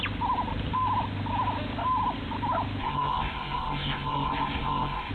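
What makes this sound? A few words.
animal call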